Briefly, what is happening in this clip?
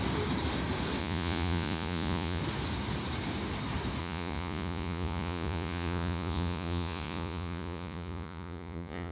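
Freight train of tank cars and hopper cars rolling past at close range: a steady rumble and rattle of steel wheels on rail, with a rhythmic clatter as the wheels cross the rail joints.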